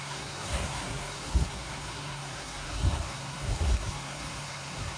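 Dry-erase marker writing on a whiteboard, the pen and board giving a few soft low thuds, over a steady low hum.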